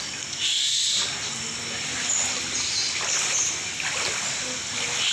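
Two short splashes of shallow floodwater, about half a second in and near the end, as a swamphen wades through it, with faint bird calls in the background.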